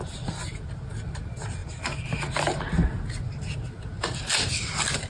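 Soft handling of a boxed card deck: the cardboard box's lid being opened and the cards slid out, faint rustling with a few short sharp clicks and taps, the loudest a little after four seconds in.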